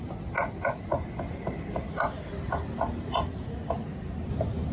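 A Chinese cleaver chopping braised meat and green peppers on a wooden cutting board: irregular knocks, roughly two a second, some much louder than others.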